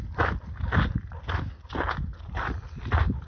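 Footsteps of a hiker walking on a trail, a steady stride of about two steps a second.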